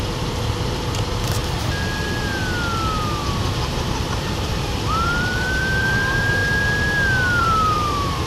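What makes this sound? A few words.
siren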